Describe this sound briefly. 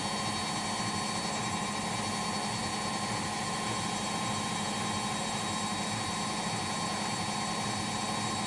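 Ariston front-loading washing machine in its spin cycle with an unbalanced test load, the drum spinning fast with a steady motor and drum whine.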